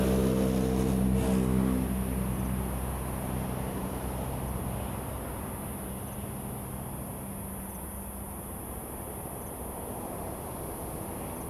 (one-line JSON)
{"title": "華源村, Taimali Township - the waves", "date": "2014-09-05 19:35:00", "description": "Traffic Sound, Sound of the waves\nZoom H2n MS +XY", "latitude": "22.66", "longitude": "121.03", "altitude": "13", "timezone": "Asia/Taipei"}